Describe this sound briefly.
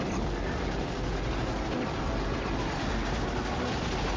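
Continuous heavy gunfire: many overlapping shots crackling without pause, with deeper booms mixed in, as in a battle.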